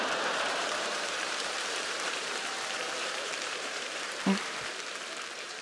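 Studio audience applauding, starting at once and slowly dying down.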